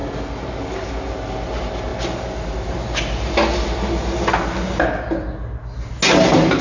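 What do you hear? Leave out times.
Motor-driven seaming head of a downspout pipe seaming machine running with a steady hum and a few knocks. It goes briefly quieter.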